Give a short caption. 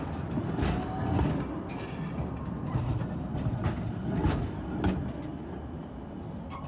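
Low-floor articulated tram rolling past on curved track.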